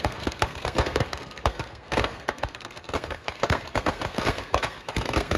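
Firecrackers going off in a rapid, irregular string, several loud bangs a second.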